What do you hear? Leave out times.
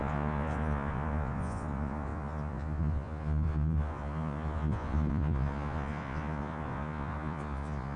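Steady low background hum of an outdoor night scene.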